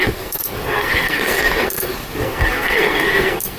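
Fishing reel being cranked to bring in a hooked lake trout: a faint whirring in short spells, one turn after another, with a few sharp clicks.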